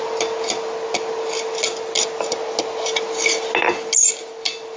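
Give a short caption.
Hammer blows ringing on hot steel against an anvil, forging the hook on the thin tail of a bottle opener held in tongs. The strikes come in quick irregular runs, with a steady hum underneath.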